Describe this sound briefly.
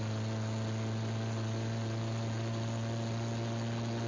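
Tractor's diesel engine running steadily under road load, heard up close from the tractor itself, with wind and road noise.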